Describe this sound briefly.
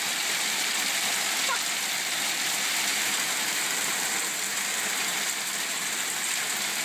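Hailstones falling heavily onto a paved path, lawn and shrubs: a steady, dense hiss of countless small impacts.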